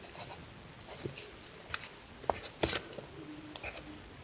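Pencil scratching faintly on lined notebook paper in short, separate strokes, about half a dozen of them, as small curved scale marks are drawn.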